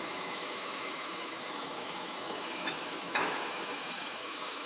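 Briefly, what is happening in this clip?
Oxy-fuel heating torch flame burning with a steady hiss, played on a rusted, seized track-adjuster jam nut to heat it loose.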